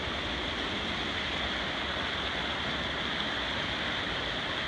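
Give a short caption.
Rain-swollen, muddy creek rushing and cascading over rocks in a steady rush of water.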